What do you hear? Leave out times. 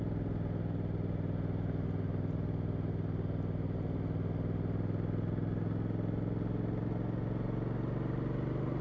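Motorcycle engine running steadily in third gear at low cruising speed, its pitch dipping and rising slightly as the speed changes.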